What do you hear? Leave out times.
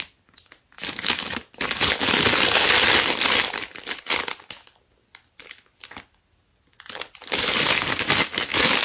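Clear cellophane candy bag crinkling as it is handled and opened, in several bouts with short pauses between.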